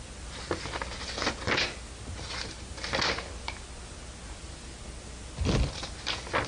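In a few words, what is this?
plastic bag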